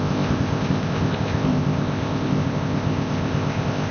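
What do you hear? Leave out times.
John Deere 1188 combine harvester running while cutting wheat: engine and threshing machinery give a loud, steady low hum with a constant whine above it.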